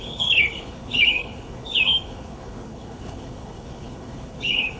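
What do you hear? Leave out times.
A songbird calling.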